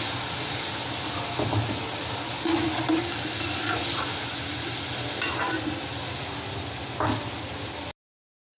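Vellai seedai, small rice-flour balls, sizzling steadily in hot oil while a metal spoon stirs and lifts them out, with a few sharp clinks against the pan. The sound cuts off suddenly near the end.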